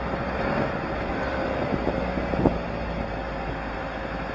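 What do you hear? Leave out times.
Off-road 4x4 driving along a rough, rutted lane, its engine running steadily with wind on the microphone.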